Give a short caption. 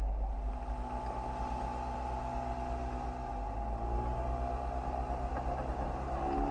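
Microlight trike's pusher engine and propeller running at low power.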